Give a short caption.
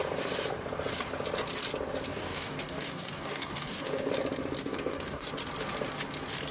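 Irregular metal clicks and scraping of hand tools working on brake-line fittings under a vehicle.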